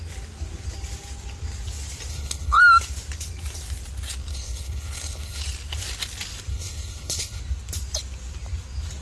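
Baby macaque giving one short, high-pitched coo about two and a half seconds in, rising and then holding its pitch, over light scrabbling and rustling of its hands in dry dirt and dead leaves.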